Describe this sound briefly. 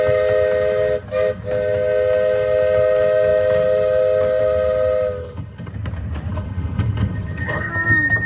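Miniature live-steam locomotive running along the track.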